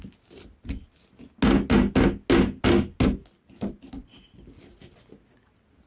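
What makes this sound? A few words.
thump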